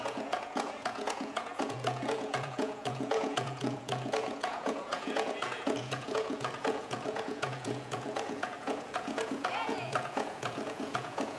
Santiago de Cuba, ensayo de tambores